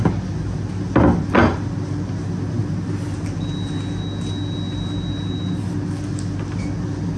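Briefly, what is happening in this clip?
A plate set down onto a wooden tabletop.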